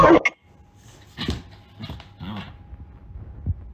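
Rottweiler barking: one loud, harsh bark right at the start, then three shorter, softer calls between about one and a half and two and a half seconds in.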